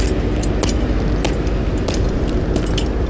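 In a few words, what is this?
clicks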